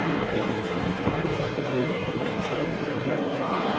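Steady background noise with indistinct voices mixed in.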